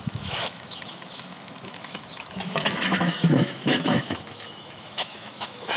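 Steel lid of a Weber Master-Touch kettle grill being put back on the bowl: two sharp metal clanks about three and three and a half seconds in, amid softer handling noises.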